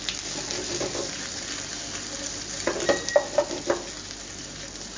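Chicken, capsicum, onion and whole red chillies sizzling in a nonstick frying pan as they are stir-fried. A spatula scrapes and knocks against the pan several times about three to four seconds in.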